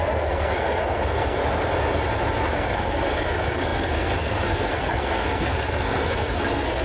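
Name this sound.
freight train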